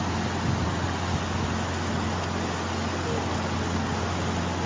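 Floodwater rushing along a street, a steady even rush with a low hum beneath it.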